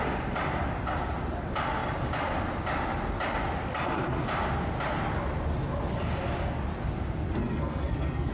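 Sharp knocks at a steady pace of about two a second, each dying away quickly, stopping about four and a half seconds in. A steady background rumble runs underneath.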